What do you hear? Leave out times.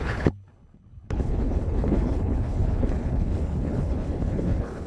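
Six-wheel DIY electric skateboard rolling over pavement: a dense, steady rumble from its wheels, with wind buffeting the microphone and a faint whine at times.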